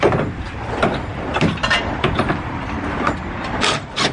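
Cordless drill driving screws into the wooden beams of a gazebo roof frame, with a series of sharp, irregular clicks and knocks, the loudest near the end.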